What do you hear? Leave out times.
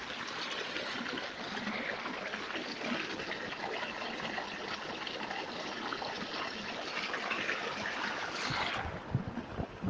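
Muddy wastewater from mineral washing running through a channel in the soil, a steady trickle that slowly grows louder.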